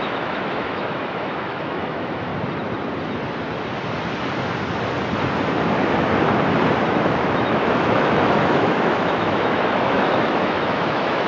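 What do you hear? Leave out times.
Ocean surf breaking and washing up a sandy beach in a steady rush.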